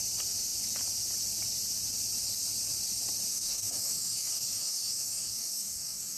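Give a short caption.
A dense, steady chorus of cicadas, a continuous high shrill sizzle.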